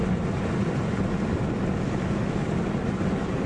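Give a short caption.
Steady driving noise from inside a car moving along a wet road.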